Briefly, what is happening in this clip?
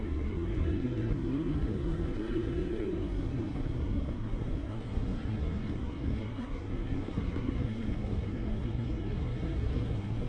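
2019 Yamaha R3's 321 cc parallel-twin engine pulling under way, over heavy wind noise on the microphone.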